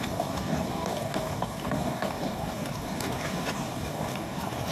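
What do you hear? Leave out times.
Large propane cooking burner running with a steady low rush of flame under a big aluminium pot of simmering meat.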